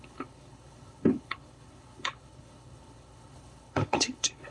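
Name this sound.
measuring cup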